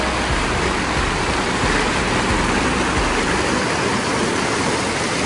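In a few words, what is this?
stream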